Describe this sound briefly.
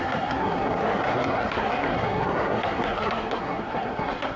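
Railway passenger coaches rolling past close by: an uneven clickety-clack of wheels over rail joints above a steady rumble.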